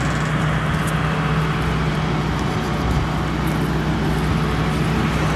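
Engine of the machine moving the manufactured home into place, running at a steady speed with an even low hum.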